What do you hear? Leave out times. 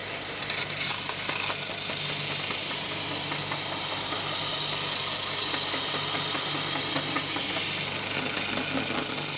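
Bench belt sander running with the edge of a plywood board pressed against the belt, grinding it to shape.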